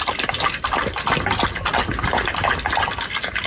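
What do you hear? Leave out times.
Dog eating from a bowl: a rapid, steady run of wet chewing, lapping and smacking sounds.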